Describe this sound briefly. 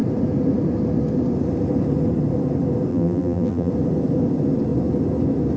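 Steady drone inside a jet airliner's cabin in flight: engine and airflow noise from a seat over the wing, with a constant hum running through it.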